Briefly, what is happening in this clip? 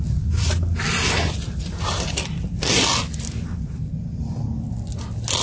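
Handling noises close to the microphone.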